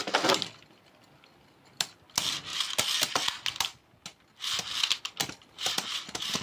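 A string launcher ripped to send a Beyblade Burst top into a plastic stadium, a short loud whir and clatter at the very start. Two spinning tops then clash repeatedly, rapid clattering clicks that come in three bursts.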